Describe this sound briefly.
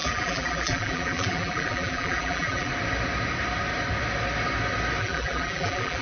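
Vintage Preway P4521 camp stove's pressurized fuel burner running with a steady hiss.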